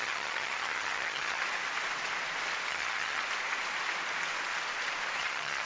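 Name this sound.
audience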